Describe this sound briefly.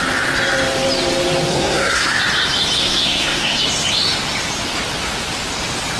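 Forest ambience: birds chirping over a steady hiss.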